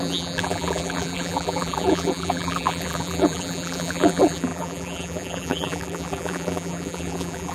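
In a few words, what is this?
chickens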